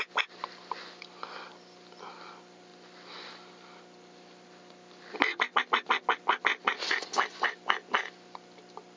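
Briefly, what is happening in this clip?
Squirrel barking.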